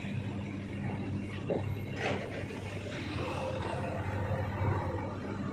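Steady drone of sugar-mill cane-carrier conveyor machinery running, with two sharp knocks about half a second apart a little over one and a half seconds in.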